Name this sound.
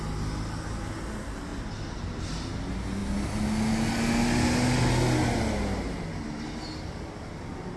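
bus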